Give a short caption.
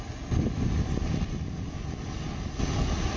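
Heavy diesel engine of a Volkswagen Constellation box truck running and being revved, its pitch stepping up and down as it pulls away and shifts.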